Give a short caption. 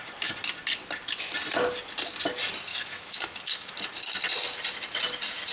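Soft refractory kiln brick scraping and crumbling as drilled-out cores are pried loose with a small metal tool, with a few sharp snaps as cores break off.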